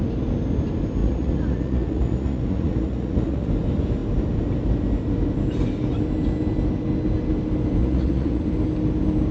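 Airliner jet engines during a landing: a steady, loud low rumble with a held hum that grows stronger about halfway through.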